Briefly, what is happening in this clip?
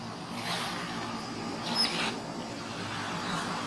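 A few faint, brief high-pitched squeaks from macaques over a quiet background.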